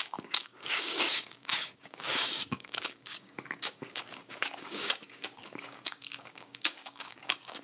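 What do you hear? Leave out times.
Close-miked crunching and chewing of crispy-coated Goobne Honey Curry Basasak chicken, a dense run of crackly bites and chews.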